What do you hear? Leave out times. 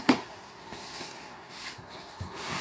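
Cardboard mailer box being handled and opened: rustling and scraping of cardboard flaps.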